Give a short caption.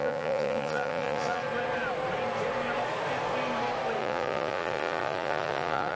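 Racing outboard engines of Formula 1 tunnel-hull powerboats running at full speed, several at once. Their pitch rises and falls as the boats pass and swing through the turns.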